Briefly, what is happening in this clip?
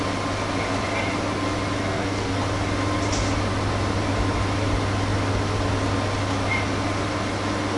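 Steady electrical hum from a running kitchen appliance, a low drone with a higher tone above it, and a few faint small ticks over it.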